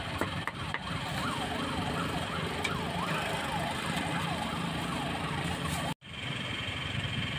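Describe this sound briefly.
Busy street ambience with vehicle engines running.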